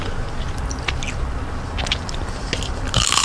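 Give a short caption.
Bites into crispy deep-fried chicken-skin chicharon.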